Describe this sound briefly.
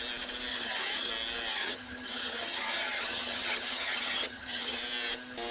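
Bench polisher running, its motor holding a steady hum while a small steel part is pressed against the cloth buffing wheel, giving a hissing buff. The hiss breaks off briefly a few times.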